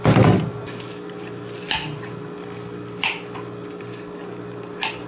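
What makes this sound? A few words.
scissors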